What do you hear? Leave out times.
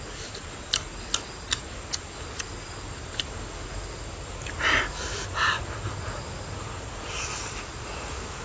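Eating sounds: a scatter of sharp lip smacks and mouth clicks while chewing.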